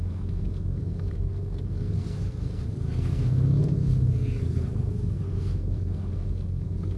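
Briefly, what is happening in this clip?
Lamborghini Urus twin-turbo V8 heard from inside the cabin, running at low load with a steady low hum after a drag run.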